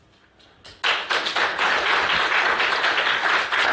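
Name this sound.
audience applause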